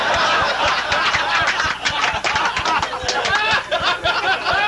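A roomful of people laughing together, many voices overlapping.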